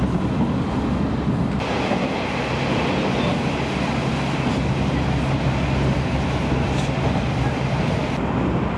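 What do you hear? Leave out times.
Kiha 32 diesel railcar running along the line, heard from inside the passenger cabin: a steady engine drone under rail and running noise.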